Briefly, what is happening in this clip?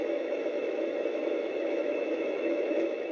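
Domestic electric flour mill (atta chakki) running steadily while grinding wheat fed from its hopper: an even, unchanging machine noise.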